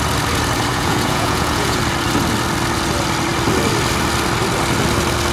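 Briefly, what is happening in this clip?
Vintage Massey tractor and the McCormick baler's own engine running steadily together, a low, even engine sound with a steady tone through most of it.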